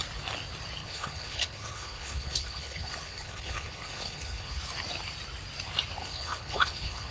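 Baby macaque sucking a drink through a straw from a small carton: faint slurps and small clicks, over a steady high-pitched whine in the background.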